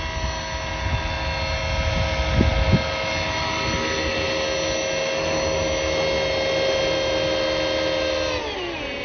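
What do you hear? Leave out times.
Electric RC helicopter on Trex 450 mechanics (3S pack, 40A ESC): the brushless motor, gears and rotor whine steadily at several pitches.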